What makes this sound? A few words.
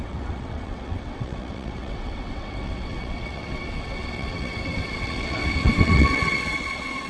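train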